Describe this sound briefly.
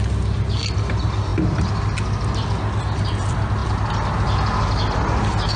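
Light metallic clicking and ticking as a motorcycle's spoked rear wheel is worked off its drum-brake hub.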